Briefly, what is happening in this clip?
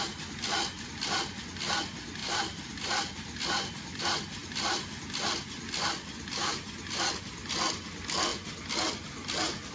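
1979 Bobst SP102E 40-inch automatic platen die cutter running in production on carton stock.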